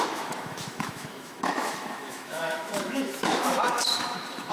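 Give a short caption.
Tennis balls struck with rackets during a practice rally in a large indoor hall.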